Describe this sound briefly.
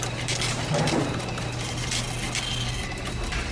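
Handling and movement noise with many small knocks over a steady low hum.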